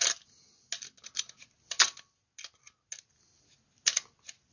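Irregular sharp clicks and ticks from a plastic Leviton GFCI receptacle being handled while its terminal screws are backed out, with louder clicks about a third of a second in, about two seconds in, and about four seconds in.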